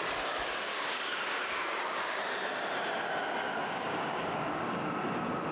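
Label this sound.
jet aircraft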